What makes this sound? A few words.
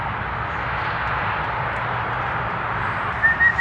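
whistle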